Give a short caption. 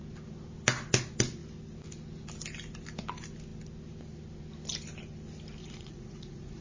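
Eggs being cracked: a group of three sharp taps.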